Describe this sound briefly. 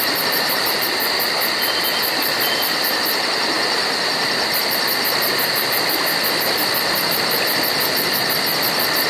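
Steady insect chorus of crickets chirping.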